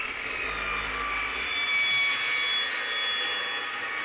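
Fein Slugger 14-inch carbide-tipped cold saw cutting through 3-inch, 1/8-wall 6061 aluminium tube. A steady cutting hiss carries a high metallic ringing, and the cut builds up about half a second in.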